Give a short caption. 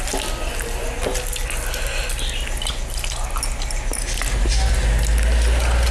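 Close-up eating sounds: chewing, and a hand mixing rice on a steel plate with scattered sharp clicks and clinks.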